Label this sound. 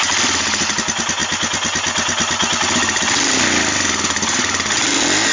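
motorcycle engine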